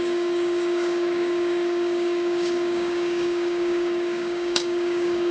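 A steady hum at one pitch, with a fainter overtone, holds level throughout; a single short click sounds near the end.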